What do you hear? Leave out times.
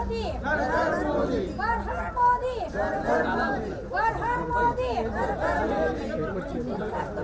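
Several people's voices talking over one another: the chatter of a group walking together.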